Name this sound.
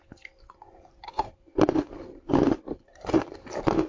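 ice chewing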